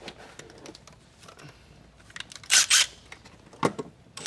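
Makita 18-volt cordless impact driver running a socket down onto a ground bolt, pulling two ground straps tight against bare metal. Two short bursts come about two and a half seconds in, a third about a second later, and a longer burst starts near the end.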